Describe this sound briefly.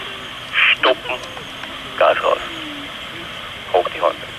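Two-way radio receiving.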